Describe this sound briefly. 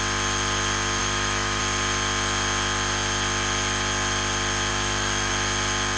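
A steady, unchanging hum with a hiss beneath it, with no separate events.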